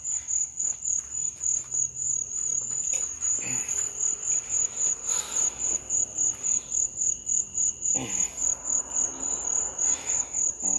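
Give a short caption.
Crickets chirping in a steady, high-pitched, regularly pulsing trill, with scattered soft knocks and rustles of movement over it.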